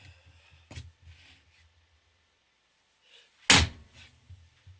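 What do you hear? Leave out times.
Skallywag Tactical dagger blade striking and prying at a hard plastic Serpa-style pistol holster, giving a run of sharp knocks and clicks.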